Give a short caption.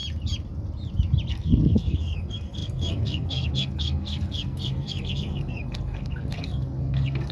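Ducklings peeping.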